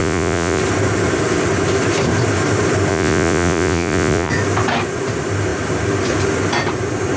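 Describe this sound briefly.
Steady hiss of a gas stove burner under a frying pan of heating cooking oil, with scattered sharp knocks and clicks.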